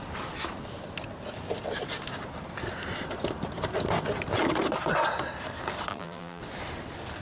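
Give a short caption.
Plastic cover of a 2002 Renault Megane's engine-bay fuse and relay box being wrestled and prised loose by hand: scattered scrapes and clicks.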